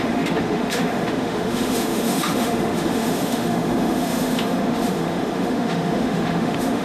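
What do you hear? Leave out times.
Steady equipment hum inside a Hankai Tramway streetcar, with the tram standing still. A few sharp clicks break it.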